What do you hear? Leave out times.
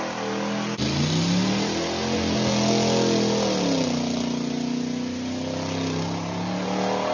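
Pickup truck engine revving hard during a burnout, its pitch climbing and dropping again and again as the driver works the throttle with the rear tires spinning.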